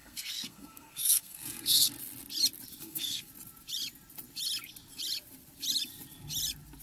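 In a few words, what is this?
budgerigar chick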